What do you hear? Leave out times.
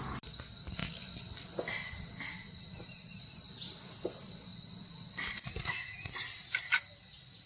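A faint, steady, high-pitched insect chorus, with a few soft rustles and clicks of handling.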